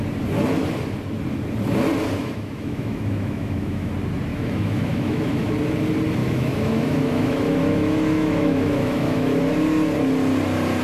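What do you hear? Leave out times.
496-cubic-inch big-block Chevy V8 marine engine on an engine dyno: a few quick throttle blips.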